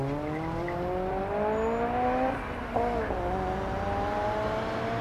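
A vehicle engine accelerating in street traffic, its pitch rising steadily. About two and a half seconds in it breaks and dips briefly, like a gear change, then rises slowly again.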